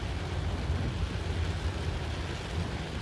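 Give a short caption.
Heavy rain falling on a car's roof and windshield, heard from inside the moving car, over the car's steady low rumble on the wet road.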